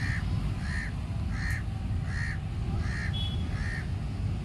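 A bird calling six times in a row, the short calls evenly spaced about two thirds of a second apart, over a steady low rumble of wind and surf.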